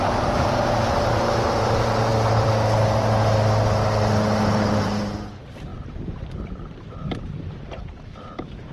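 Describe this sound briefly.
Fishing boat's outboard motor running at speed, with water and wind rushing against the microphone.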